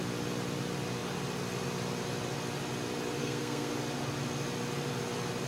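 Steady low hum with a faint hiss and a thin high whine, unchanging throughout, with no distinct events.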